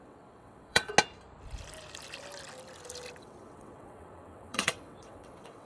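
Two sharp clinks of cookware, then water poured into a pot for a second or two. Near the end come a clink of the pot lid and a single sharp click from a portable butane stove's igniter knob being turned.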